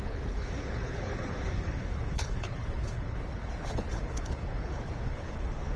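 A short hiss of aerosol parts cleaner sprayed through its straw into a fuel-injector hole near the end, over a steady low background rumble. A few light clicks come earlier.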